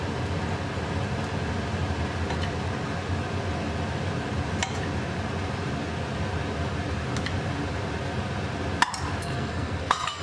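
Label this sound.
ladle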